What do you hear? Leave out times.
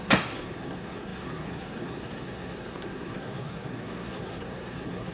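Oxyhydrogen (HHO) gas from a bubbler tube's outlet hose igniting in a propane torch flame.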